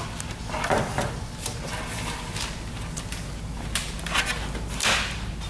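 Handling noises from a large Depron foam sheet being held and fitted onto a wing: soft scrapes and taps, with one sharp knock about four and a half seconds in, over a steady low hum.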